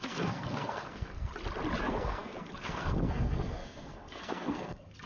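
Water splashing and sloshing around a kayak being paddled on a river, with wind on the microphone and a few low knocks against the hull around the middle.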